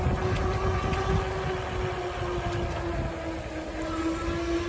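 E-bike riding at speed on pavement: wind buffets the microphone with a steady low rumble, over a steady whine from the electric assist motor that dips slightly in pitch about three seconds in.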